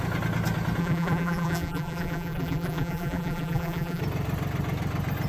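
Small John Deere compact tractor's engine running steadily at low speed, its note changing slightly about one and a half seconds in.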